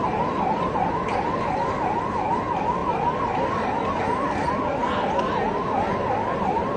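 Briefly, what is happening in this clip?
An emergency-vehicle siren in a fast yelp.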